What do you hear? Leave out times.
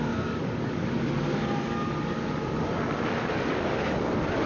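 Go-kart engines running hard on a track, their pitch rising and falling with the throttle through the corners.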